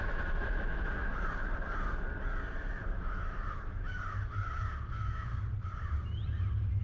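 A flock of crows cawing, many short overlapping calls in quick succession that thin out after about six seconds, over a loud low rumble.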